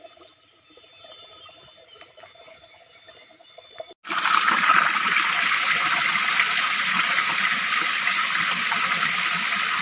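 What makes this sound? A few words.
stream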